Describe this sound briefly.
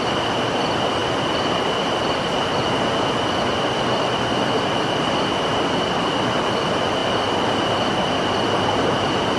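Steady night-time outdoor ambience: an even low rumble with a constant high insect trill and a faint, evenly repeated chirp above it.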